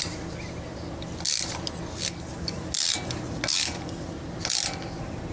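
Hand ratchet clicking in about six short bursts, roughly a second apart, as a fastener is run in at a truck's front wheel hub.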